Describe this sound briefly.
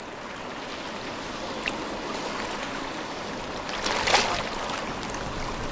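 Small sea waves lapping and washing on the shore.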